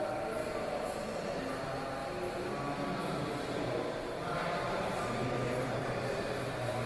TAIPEI FINE ARTS MUSEUM - soundwalk
walking in the MUSEUM, Sony PCM D50 + Soundman OKM II, Best with Headphone( SoundMap20120929- 21)
信義區, 台北市 (Taipei City), 中華民國, 29 September 2012, 14:52